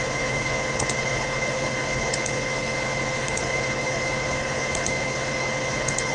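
Computer mouse button clicks, single or in quick pairs, about every second or so, over a steady electrical hum.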